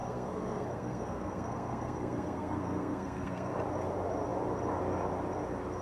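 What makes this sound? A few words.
cricket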